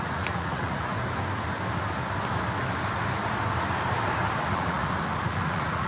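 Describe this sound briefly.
An insect, most likely a cricket, chirping in a fast, even pulse at one high pitch, over a steady low background hum.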